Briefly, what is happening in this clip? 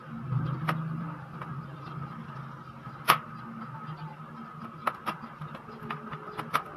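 Scattered sharp plastic clicks and snaps as the bottom cover of a Lenovo IdeaPad 110-14IBR laptop is unscrewed and pried loose.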